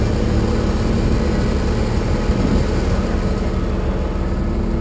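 Freightliner M2 rollback tow truck's Mercedes-Benz diesel engine running steadily while the hydraulic controls move the flatbed forward.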